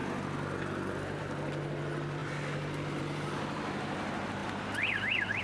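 Street traffic with a steady engine running close by. From about four and a half seconds in, a fast warbling siren tone sweeps up and down about four times a second.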